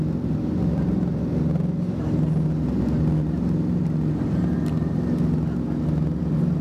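Four piston radial engines (Wright R-3350 Turbo Compounds) and propellers of a Douglas DC-7B heard from inside the cabin, running at climb power just after takeoff. Steady, loud drone with a slow, wavering beat between the engines.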